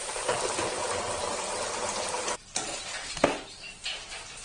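Breaded chicken tenders in a wire basket dropped into the hot oil of an electric deep fryer, the oil sizzling and bubbling hard. The sizzle cuts off suddenly after about two and a half seconds, and a single sharp knock follows.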